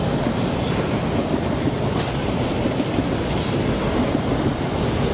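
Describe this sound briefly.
A freight train of covered hopper wagons rolls steadily past with a continuous low rumble. The wheels make a fast clatter over the rail joints.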